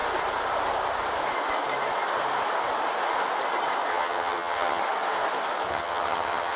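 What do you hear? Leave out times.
G-scale model freight train rolling past on the track, a steady clatter of wheels over the rails.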